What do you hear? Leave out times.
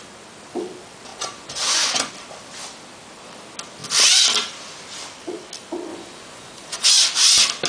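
Roller-blind fabric rustling and rubbing as it is slid along an aluminium bar and rolled up by hand, in a string of short, irregular bursts.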